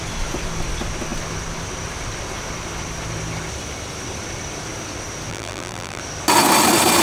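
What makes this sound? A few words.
drill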